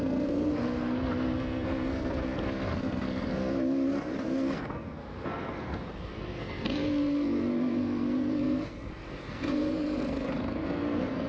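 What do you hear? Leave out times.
Motor vehicle engine running hard under heavy wind and road noise.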